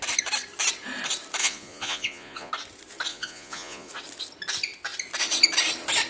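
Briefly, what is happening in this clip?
Cockatiel squeaking and chirping.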